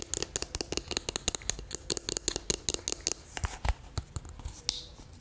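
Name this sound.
fingernail tapping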